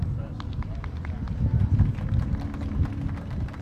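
Outdoor ambience of indistinct voices over an uneven low rumble, with scattered faint clicks.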